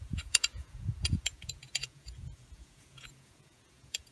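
Light metallic clicks of an open-ended spanner being fitted onto a brass oil-burner nozzle, several in the first second and a half and one more near the end, with a few low handling bumps.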